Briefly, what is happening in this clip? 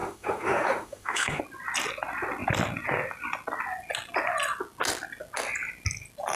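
A person chewing a hand-fed mouthful of rice, omelette and mashed vegetables, with wet mouth clicks and smacks at irregular intervals.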